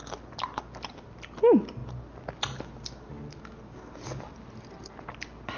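Candied tangerine tanghulu being bitten and chewed: the hard sugar shell cracks in repeated sharp crunches. A short falling vocal "mm" comes a little under two seconds in.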